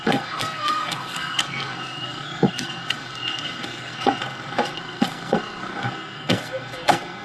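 A meat cleaver chopping through a whole roast pig with crisp skin: irregular sharp chops, a few a second at times, the last few near the end the loudest.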